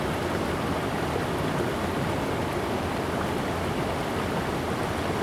初英親水生態公園, 南華村 - Streams
Streams of sound, Hot weather
Zoom H2n MS+XY
Hualien County, Taiwan